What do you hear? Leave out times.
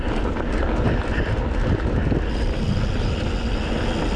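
Wind buffeting the microphone of a bike-mounted or rider-worn camera as a mountain bike is ridden fast down a trail: a loud, steady rushing rumble.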